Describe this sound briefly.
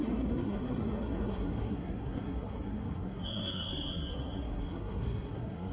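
Low, steady rumble of an EMU3000 electric train approaching through the tunnel into an underground platform.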